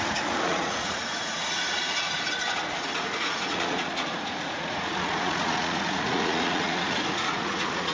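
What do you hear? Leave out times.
SP 07 rosehip harvesting machine running as it picks, its picking and conveyor mechanism rattling steadily with crackling from branches and twigs passing through, over the engine that drives it.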